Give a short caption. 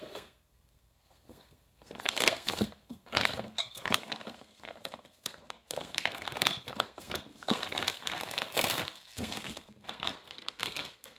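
Cardboard box and clear plastic packaging being opened and handled by hand: irregular crinkling and rustling in bursts with short quiet pauses, busiest in two long stretches.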